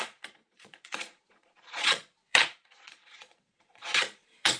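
Plastic fingerboard on a wooden desk: short rolling scrapes of the wheels, each ending in a sharp clack as the tail pops and the board lands, three times about two seconds apart.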